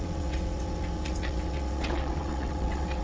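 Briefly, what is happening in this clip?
A steady mechanical hum made of a low drone and several fixed tones, from an appliance or small motor running.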